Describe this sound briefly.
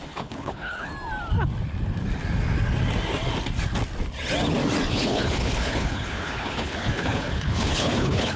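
Custom 6S electric RC rally car, built from Arrma Typhon and Senton parts, driving hard on dirt. Its motor whine rises and falls with the throttle over the noise of the tyres spraying dirt and gravel.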